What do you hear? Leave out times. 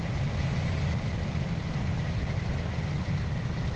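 Flex-wing microlight trike in flight: its engine and pusher propeller drone steadily under a rush of air. A thin high whine rides on top and drops out briefly a few times.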